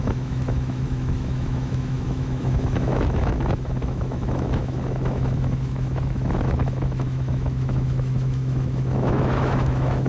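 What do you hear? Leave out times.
Speedboat's inboard engine running steadily at high speed, a loud, even drone, with wind buffeting the microphone and water rushing past the hull.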